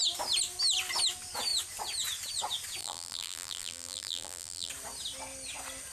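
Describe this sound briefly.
Village chickens clucking.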